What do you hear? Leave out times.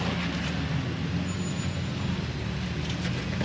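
An off-road vehicle's engine running at low revs while rock crawling.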